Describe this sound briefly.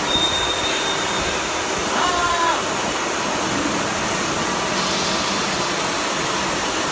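Steady machine noise of a CNC press brake as its multi-axis backgauge drives its stops into new positions.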